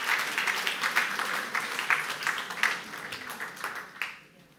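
Audience applauding, a dense patter of many hands that tapers off and dies away about four and a half seconds in.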